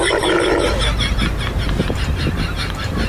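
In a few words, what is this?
camel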